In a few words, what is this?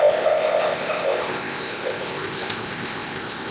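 rain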